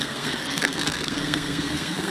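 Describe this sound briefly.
Blade 350QX quadcopter's four brushless motors and propellers droning through the onboard camera, with rushing air on the microphone; the pitch dips and rises several times as the throttle changes. Occasional faint cracks of fireworks come through.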